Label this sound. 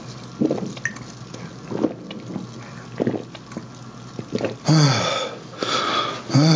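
gulping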